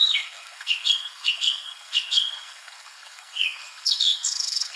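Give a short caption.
Small birds chirping and singing.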